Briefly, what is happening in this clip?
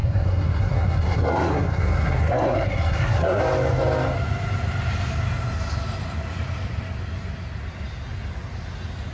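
Florida East Coast Railway intermodal freight train passing.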